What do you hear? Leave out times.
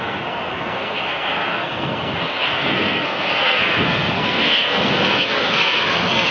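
Twin turboprop engines of a de Havilland Dash 8-300 on final approach, loud and sweeping in tone as the aircraft passes close.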